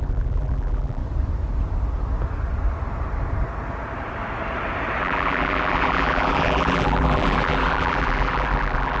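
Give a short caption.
Boeing 737 jet engines at takeoff power during the takeoff roll.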